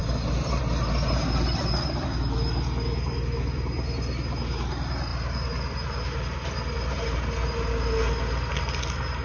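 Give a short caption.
Small crawler bulldozer's diesel engine running steadily as the machine travels and pushes brush, with short high squeals from its steel tracks coming and going.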